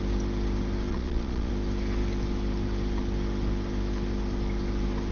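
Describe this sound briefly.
Aquarium pump running: a steady low hum of several tones with a faint hiss of moving water.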